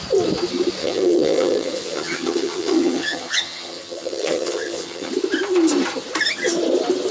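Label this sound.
pigeon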